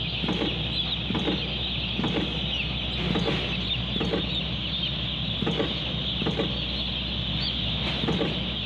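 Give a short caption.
A crowd of day-old chicks peeping continuously and shrilly, many calls overlapping.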